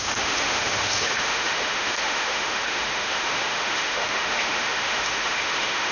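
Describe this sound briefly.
Trout stream flowing steadily.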